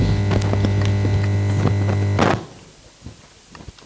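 A steady low electrical hum from the church sound system after the hymn ends. About two and a half seconds in it stops with a short thump, and near silence follows.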